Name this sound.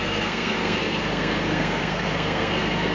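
scooter engine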